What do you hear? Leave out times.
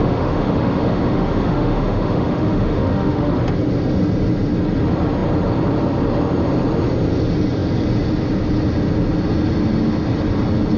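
Cockpit noise of a Piper M600's PT6A turboprop engine and propeller during the landing rollout and taxi: a steady drone.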